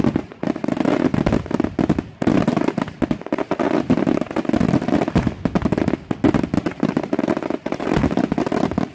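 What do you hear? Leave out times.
Daytime aerial fireworks bursting overhead in sharp bangs.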